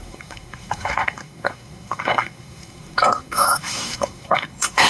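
Soft mouth sounds of a man drinking and chewing: a shot of soju swallowed, then scattered small chewing and smacking noises. A loud breathy exhale comes near the end.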